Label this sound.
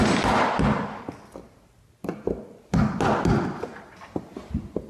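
hammer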